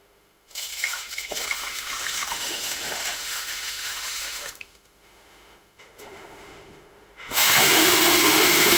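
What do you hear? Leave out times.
Kitchen tap running into a bowl of split peas in a stainless steel sink, in several spells.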